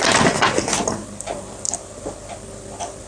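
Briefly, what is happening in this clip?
Light handling noises: a folded paper sheet rustling and being put down.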